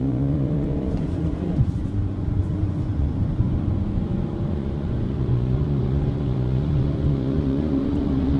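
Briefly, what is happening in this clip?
Inside the cabin, the 2016 Skoda Octavia III's 1.6 TDI four-cylinder turbodiesel pulls hard through the gears of its 5-speed manual, its note rising in pitch.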